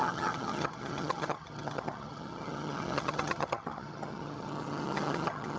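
Paintball markers firing rapid strings of sharp pops in several bursts during a match.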